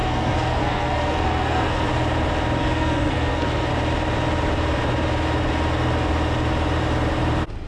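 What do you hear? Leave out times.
Boat engine running steadily under way.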